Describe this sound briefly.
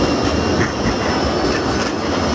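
Bombardier Flexity 2 tram running past close by on street track, wheels rumbling on the rails.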